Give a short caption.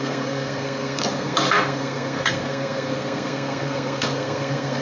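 A handful of light metallic clinks from hand tools and loose bolts while the transmission side cover of a Harley-Davidson Dyna is being unbolted.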